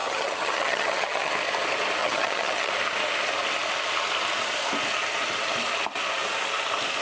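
Raw chicken pieces and ginger-garlic paste frying in hot oil, a steady loud sizzle.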